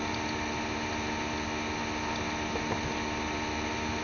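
Tornatürk T03 mini lathe running at a steady speed with an even motor hum while a hand-held blade turns a piece of amber in its chuck.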